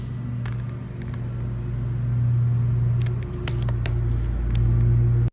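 Domestic cat purring right against the microphone: a steady low rumble that grows louder, with a few soft clicks and rustles of fur against the phone. The sound cuts off suddenly near the end.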